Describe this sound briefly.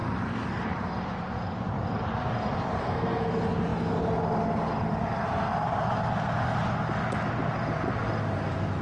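Union Pacific 844, a 4-8-4 steam locomotive, approaching at speed with its train: a steady rushing running noise.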